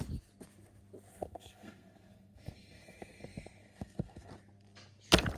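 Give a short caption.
Paper rustling and soft knocks of picture books being handled on a carpeted floor.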